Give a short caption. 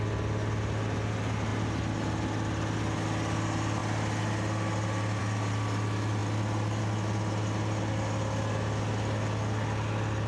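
Vanden Plas Princess 4-Litre R's Rolls-Royce straight-six engine idling steadily, with a constant low hum.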